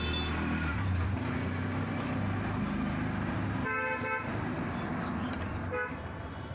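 Passing road traffic: a motor vehicle's low engine rumble that drops away about four seconds in, as a horn honks for about half a second. A shorter honk follows about two seconds later.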